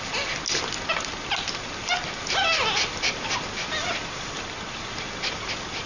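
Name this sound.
puppy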